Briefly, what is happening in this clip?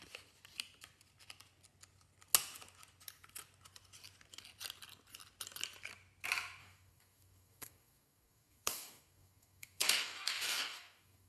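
Handling noises from a small plastic tube being worked open with a craft knife.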